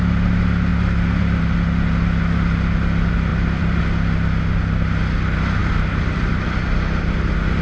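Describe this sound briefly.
Motorcycle engine running at a steady cruising pace with wind noise over the microphone.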